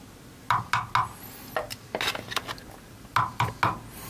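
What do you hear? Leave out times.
A painting knife scooping thick paint out of a plastic tub and dabbing it onto a wooden board.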